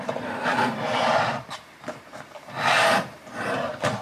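A young girl's soft, breathy vocal sounds and murmuring, with a louder breathy burst about three seconds in.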